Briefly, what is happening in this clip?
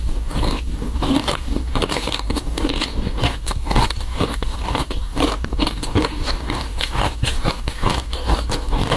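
Close-miked crunching of frozen shaved ice being bitten and chewed, a dense run of irregular crunches.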